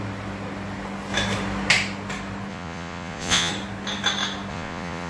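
Glass spice jars clinking and knocking as they are handled and set back on a spice rack: a few sharp taps, the loudest about two seconds in, over a steady low hum.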